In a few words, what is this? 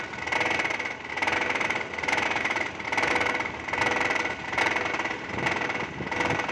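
vibratory pile hammer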